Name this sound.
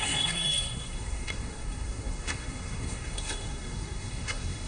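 clock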